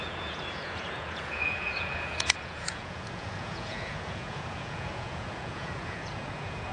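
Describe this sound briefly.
Crows cawing now and then over a steady background of outdoor noise, with other short bird calls scattered through. A couple of sharp clicks.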